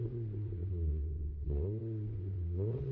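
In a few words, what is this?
car exhaust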